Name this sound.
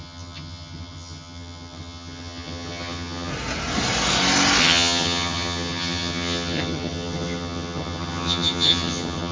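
car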